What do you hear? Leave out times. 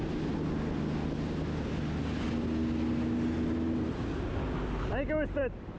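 Sea-Doo RXT-X 300 personal watercraft running at speed. Its supercharged Rotax three-cylinder engine drones steadily, with its pitch shifting in steps as the throttle changes, over the rush of water and wind.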